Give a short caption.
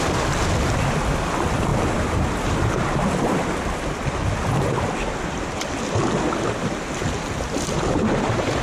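Fast, shallow river water rushing and splashing around a kayak running a small rapid, with wind buffeting the action-camera microphone.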